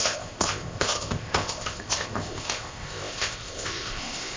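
Plastic sport-stacking cups clacking as they are rapidly stacked up and down on a stacking mat: a quick, irregular run of sharp clicks.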